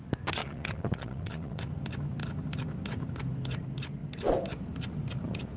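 Dry coconut husk fibres being picked and torn off a sprouted green coconut by hand: a quick run of crackling rips, with one sharper snap about four and a half seconds in.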